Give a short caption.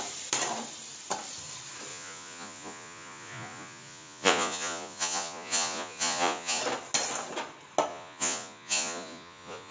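Steel spatula stirring paneer stuffing in a hot steel kadai, with a faint sizzle from the pan just taken off the flame.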